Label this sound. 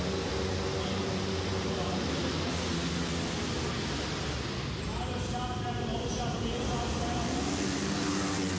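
motorcycles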